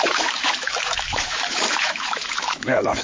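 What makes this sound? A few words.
water splashing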